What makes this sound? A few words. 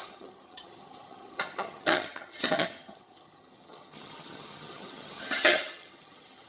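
water pouring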